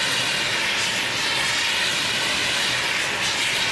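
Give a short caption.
Gas heating torch burning with a steady hiss as it heats the swaged ends of steel locomotive boiler flues to stress-relieve the metal.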